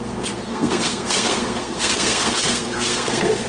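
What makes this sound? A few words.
paper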